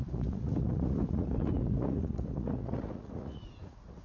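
Footsteps climbing the porch steps and crossing the porch floor, a run of heavy knocks amid low rumbling noise that fades near the end.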